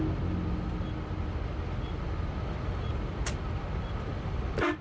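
Steady engine and road rumble inside a passenger vehicle's cab on the highway, with one sharp click about three seconds in and two short, loud blasts close together near the end.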